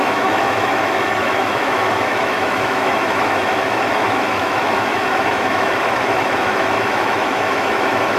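Gas torch flame burning steadily as it heats a copper pipe joint for sweat soldering, bringing the joint up to the heat at which the solder gets drawn in.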